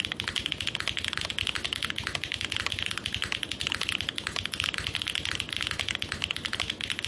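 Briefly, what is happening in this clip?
Continuous fast typing on a Daring Run Flip6p custom mechanical keyboard (a 60% board with numpad, gasket-mounted on a polycarbonate plate): a dense stream of key clacks.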